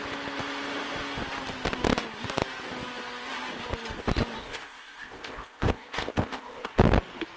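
Renault Clio R3 rally car's two-litre four-cylinder engine heard from inside the cabin at speed, holding a steady note at first. Sharp knocks and rattles run through the cabin, the loudest about six and a half seconds in.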